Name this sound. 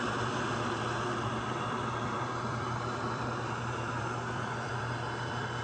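pocket setter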